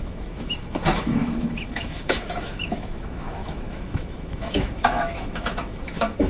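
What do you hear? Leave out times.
Scattered small clicks and taps of fingers and hands on plates and small bowls as rice and curry are eaten by hand.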